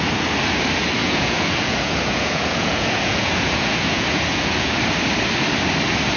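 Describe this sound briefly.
Steady rush of water pouring over a low waterfall into a river pool.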